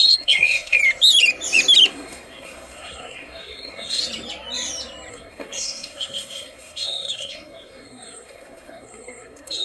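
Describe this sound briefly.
Oriental magpie-robin of the white-bellied kacer poci form singing vigorously in fast, loud runs of sharp chirps and whistles.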